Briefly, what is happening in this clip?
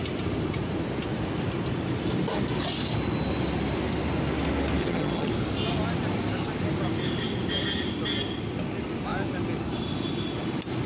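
Roadside traffic ambience: a steady rumble of passing vehicles.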